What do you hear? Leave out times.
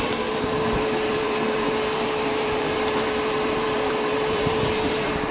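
Steady electric fan whir with a constant hum, from a fume extractor and the Elegoo Mars resin printer's cooling fan running as a print begins.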